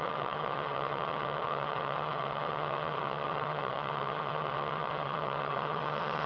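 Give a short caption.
Steady machine hum of a mainframe computer room: cooling fans and equipment whirring, with a low steady drone and a thin higher whine.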